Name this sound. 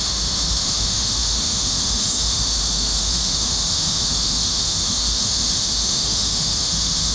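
bulbul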